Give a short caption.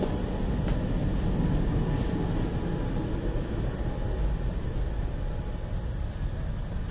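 Steady low rumble and hum inside a double-deck electric train carriage, the onboard ventilation and equipment running, with faint voices in the background.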